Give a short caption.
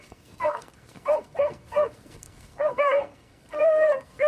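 Beagles giving tongue on a rabbit track: a rapid string of short, loud, high barks, repeated over and over.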